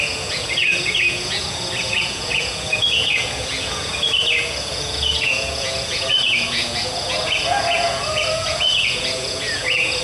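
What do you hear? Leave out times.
Outdoor ambience: small birds chirping, short high notes repeating irregularly, over a steady high-pitched insect drone.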